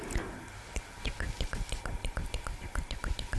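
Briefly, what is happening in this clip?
Close-miked wet mouth sounds.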